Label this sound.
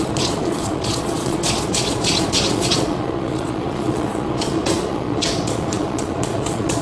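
mixing bowl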